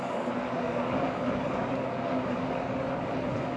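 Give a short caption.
Steady hum and rushing noise of riding a bicycle along a road.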